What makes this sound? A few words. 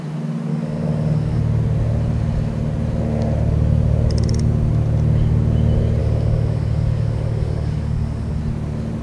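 vehicle engine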